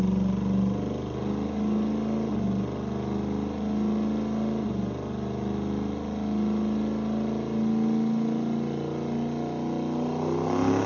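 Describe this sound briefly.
Twin-turbo Ford Coyote V8 in a Fox-body Mustang running on a chassis dyno at steady, slightly wavering revs during a low-boost test pull.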